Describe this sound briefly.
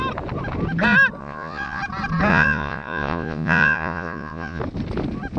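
Canada geese honking and clucking.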